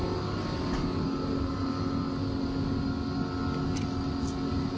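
Cordless drill motor running steadily, spinning a paint roller against a wall. Just before the end it cuts off abruptly and a hiss with wavering whistling tones takes over.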